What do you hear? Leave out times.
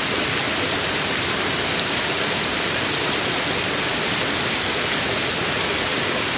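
Small waterfall splashing down a rock face, a steady rushing hiss.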